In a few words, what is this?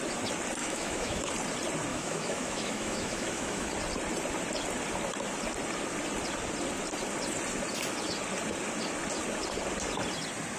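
ambience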